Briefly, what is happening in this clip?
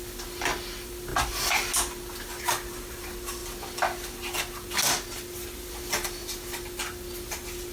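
Scattered small clicks and taps of makeup cases and compacts being handled and put away, over a steady faint hum.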